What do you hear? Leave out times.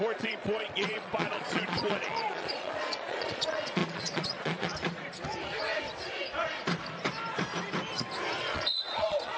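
Arena crowd noise during a live college basketball game, with a basketball dribbling on the hardwood court and sneakers squeaking on the floor.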